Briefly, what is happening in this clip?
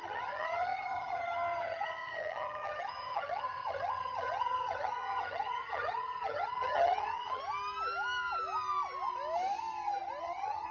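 Several fire apparatus sirens sound at once, overlapping. Rising-and-falling wails mix with fast yelping sweeps, and long tones slide slowly down in pitch.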